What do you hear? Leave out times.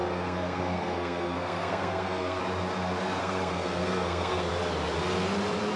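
Super stock pulling tractor engine running at full throttle under load as the tractor drags the sled. It holds a loud, steady high pitch with a slight sag and a small rise late on.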